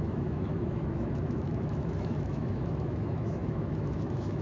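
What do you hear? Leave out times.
Steady cabin noise of an Airbus A350-1000 in cruise: an even rumble of airflow and engines heard from inside the economy cabin.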